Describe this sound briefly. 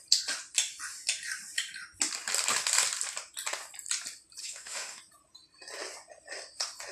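Foil crisp packet crinkling and rustling in irregular bursts as a hand rummages in it for potato chips, with crunching of chips.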